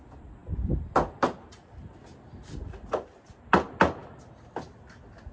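Plastic shelving unit being assembled: sharp knocks as its parts are fitted together, in two pairs, about a second in and about three and a half seconds in, with a low thud just before the first pair and a few lighter taps between.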